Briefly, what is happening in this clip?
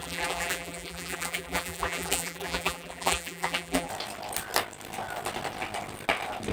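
Metal spatula clinking and scraping against a steel kadhai as fried fish are turned and lifted out of the hot oil.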